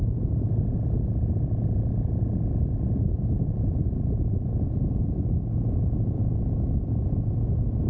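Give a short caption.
Motorcycle cruising at steady highway speed: a constant engine drone at one unchanging pitch under an even rush of wind and road noise.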